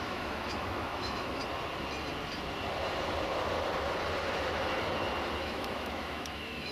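A distant diesel train running at the station: a steady low drone that swells in the middle and eases off near the end, with a few faint ticks and a single click.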